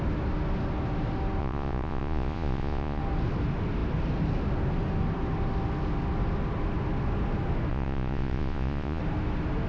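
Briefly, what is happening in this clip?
Ferrari GTC4Lusso's V12 engine through its Capristo exhaust, running at steady cruise under light load, with a dense low rumble of wind and tyre noise.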